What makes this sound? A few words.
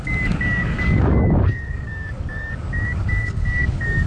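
variometer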